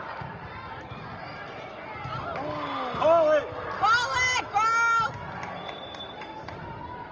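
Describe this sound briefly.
Indoor volleyball in a large, echoing hall: the ball is hit and bounces on the court, with short shouted calls from players over a steady crowd din.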